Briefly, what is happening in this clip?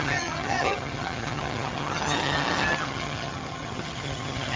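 People's voices calling out over a steady background rumble.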